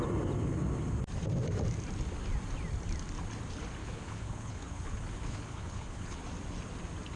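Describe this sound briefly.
Steady low rumble of wind on the microphone and water around a kayak hull, with a few light knocks and clicks from handling the rod and reel.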